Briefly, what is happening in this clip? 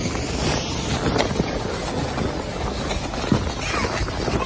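Steady open-air rush on a phone microphone, with faint, distant shouts from people sledding down a snowy hill.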